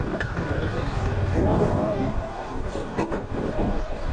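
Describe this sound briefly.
KTM 390 Adventure's single-cylinder engine running as the motorcycle moves off along a dirt track.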